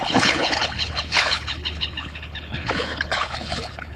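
Water splashing as a plastic tub is dipped and emptied into a pond at the bank, in uneven bursts, loudest in the first second.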